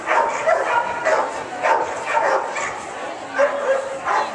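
A dog barking excitedly in quick, repeated barks, about two to three a second, with a brief gap a little past halfway.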